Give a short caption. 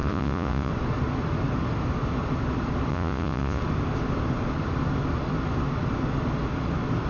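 Steady low hum and hiss of background room noise during a silent pause.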